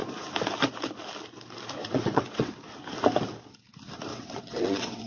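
Cardboard box being torn open by hand, with irregular ripping and the crackle of plastic wrap and bubble wrap as a wrapped part is pulled out. The noise pauses briefly near the end.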